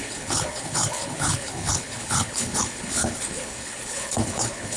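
Fabric shears cutting through cotton cloth, a run of snips about two a second, then three sharp clicks in the last two seconds.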